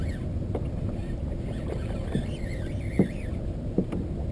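Small wind-driven waves lapping against the hull of a Native Ultimate kayak, with a steady low wash and a few sharper slaps, the loudest a little past the middle and about a second later.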